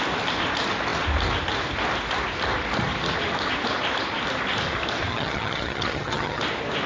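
Applause from a large crowd, many people clapping steadily.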